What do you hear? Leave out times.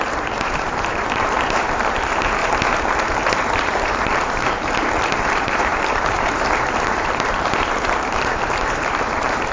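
Congregation applauding: a long, steady round of clapping that starts suddenly and keeps up without a break.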